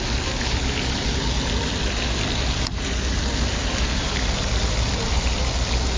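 Pond fountain aerator spraying water, a steady splashing hiss. A sharp click comes about two and a half seconds in.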